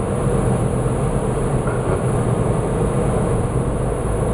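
Steady road noise inside a moving car's cabin: tyres rolling on asphalt with the engine running underneath.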